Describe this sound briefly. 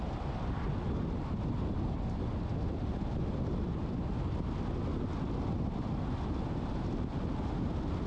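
A car driving at steady speed: an even low rumble of road and wind noise.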